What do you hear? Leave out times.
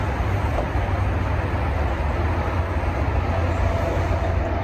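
Jeep Wrangler JL engine running at low revs as it crawls slowly over a muddy off-road trail, a steady low drone.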